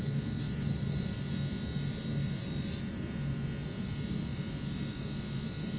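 Aeroexpress electric commuter train running, heard from inside the carriage: a steady low rumble with a faint, even high hum over it.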